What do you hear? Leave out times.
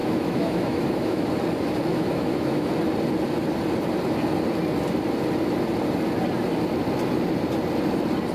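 Steady cabin noise of an Airbus A320-214 descending on approach, heard at a window seat over the wing: the hum of its CFM56-5B engines mixed with airflow rush, even and unbroken.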